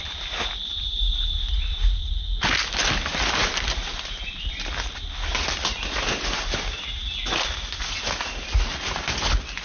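Footsteps and rustling through leafy undergrowth, with a loud brush or crunch about two and a half seconds in. A steady thin high-pitched tone runs underneath and stops near the end.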